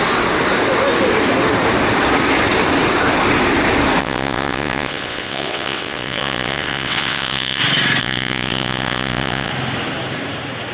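Street noise with people's voices, cut off abruptly about four and a half seconds in. Then a motorcycle or scooter engine approaches, passes close at its loudest around seven and a half to eight and a half seconds in, and fades away.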